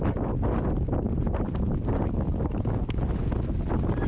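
Heavy wind buffeting the microphone of a camera riding on a galloping racing pony, with irregular thuds of hooves on turf mixed in.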